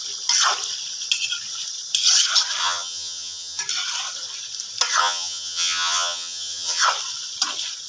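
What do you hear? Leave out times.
Chicken pieces sizzling in hot oil in a karahi, with a steady hiss.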